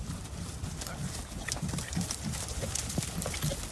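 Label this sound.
horse hooves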